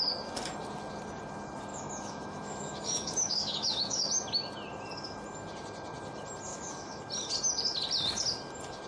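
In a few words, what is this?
songbird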